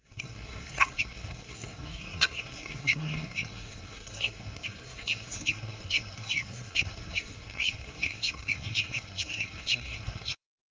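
American robin nestlings begging: a rapid series of thin, high, falling chirps, sparse at first and coming several a second from about halfway through. Two longer falling calls sound in the first few seconds, and the sound cuts off just before the end.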